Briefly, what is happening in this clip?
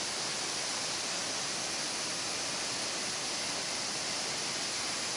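Steady rushing of a tall waterfall, an even hiss that does not change.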